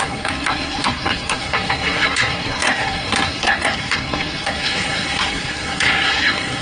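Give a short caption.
Stir-frying in a large steel wok: oil sizzling steadily while two steel ladles clack and scrape against the wok in quick, irregular strikes.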